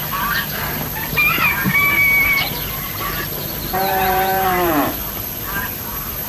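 A cow lowing once for about a second, starting about four seconds in and dropping in pitch at the end. Short calls of farmyard fowl come before it.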